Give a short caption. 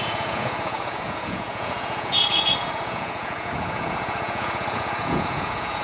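Steady motorcycle and street-traffic noise heard from a riding motorcycle, with brief vehicle horn beeps.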